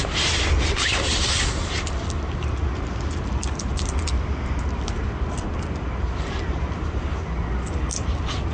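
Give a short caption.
Hens pecking and scratching at popcorn on dry dirt and grass.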